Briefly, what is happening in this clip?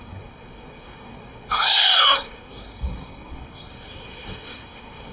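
Young kittens meowing over and over.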